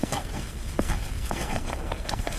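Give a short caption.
A man chewing a mouthful of sausage and beans close to the microphone, with scattered small mouth clicks and light rustling.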